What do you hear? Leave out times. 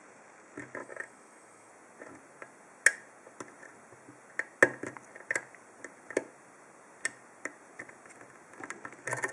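Lock-picking sounds: a thin Sparrows deep hook probing and lifting the pins of a Ruko five-pin oval pin-tumbler cylinder under a wire tension wrench, giving irregular small metallic clicks and scrapes.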